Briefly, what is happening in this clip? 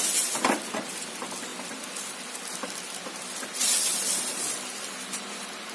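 Clear plastic wrapping around a new microwave oven crinkling and rustling as it is handled.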